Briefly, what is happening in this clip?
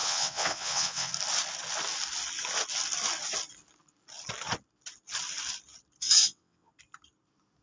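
Crispy fried chicken being torn apart by hand and crunched while eaten, in short scattered bursts.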